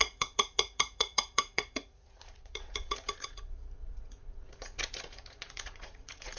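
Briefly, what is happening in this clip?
Kitchen utensils clinking and scraping against dishware.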